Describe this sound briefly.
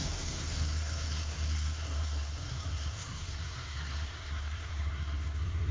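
Semolina malpua batter frying in hot refined oil in a kadhai: steady sizzling and bubbling that begins as the batter goes in, over a low steady hum.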